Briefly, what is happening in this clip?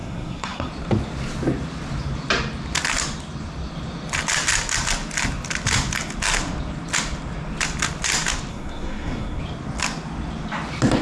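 Plastic MoYu WeiLong WRM 2021 speedcube being turned, short runs of quick clicking clacks as its layers snap round.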